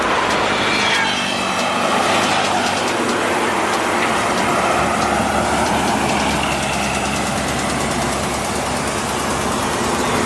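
PMTOH intercity coach driving past close by on a highway, its engine and tyres loud, among the steady road noise of heavy trucks.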